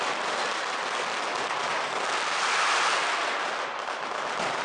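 A long string of firecrackers going off in a rapid, continuous crackle, easing briefly about four and a half seconds in before picking up again.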